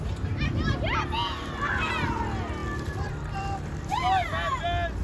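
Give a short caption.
Children shouting and calling out in high voices, several overlapping cries, over a steady low rumble.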